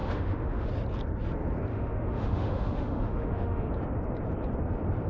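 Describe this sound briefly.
Steady low rumble of wind on the microphone, with water swishing around the legs of someone wading through a shallow marsh.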